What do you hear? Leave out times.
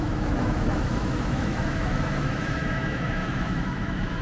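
Steady rumble and hum of a motor vehicle's engine running. It swells slightly mid-way.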